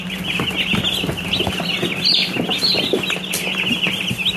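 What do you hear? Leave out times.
A brooder crowded with baby chicks and turkey poults peeping all at once, a dense, continuous high-pitched chorus.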